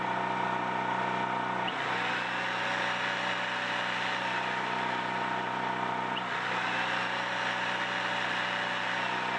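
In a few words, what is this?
generator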